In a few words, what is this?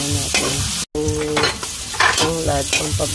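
stir-frying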